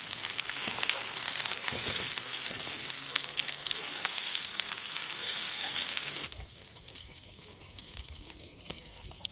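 Sausages sizzling steadily in hot oil in a stainless steel frying pan over a small wood-burning stove, with a couple of soft knocks as wooden chopsticks turn them. The sizzle gets a little quieter about six seconds in.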